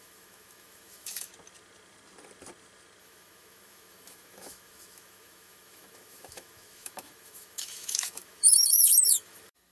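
Plastic water-line fittings being hand-tightened onto a mini tank water heater: light clicks and rubbing of the fittings and hoses, then a short run of high squeaks near the end.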